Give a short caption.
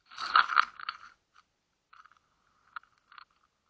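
Irregular bursts of crunching and scraping, muffled through an underwater camera's housing, as the camera rig shifts and grinds on the sandy seabed.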